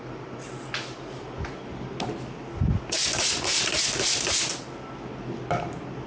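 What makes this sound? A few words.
spray bottle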